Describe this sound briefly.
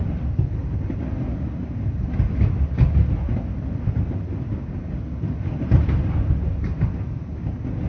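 Aerial fireworks shells bursting in quick succession, their booms running together into a steady low rumble.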